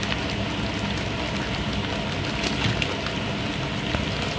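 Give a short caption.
A litter of Goldendoodle puppies lapping and smacking at soft, blended puppy food in a shared pan: a steady crackle of many small wet clicks.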